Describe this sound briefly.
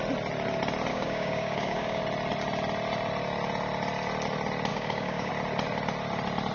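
Stihl MS070 two-stroke chainsaw running steadily.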